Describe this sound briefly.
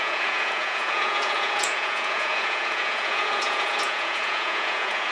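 Metal shaper running and taking a cut across a salvaged conveyor drive roller. It makes a steady mechanical clatter.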